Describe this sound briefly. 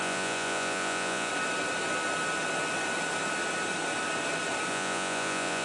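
Steady, quiet factory machinery noise: an even hiss with a faint, constant high-pitched whine and no distinct impacts.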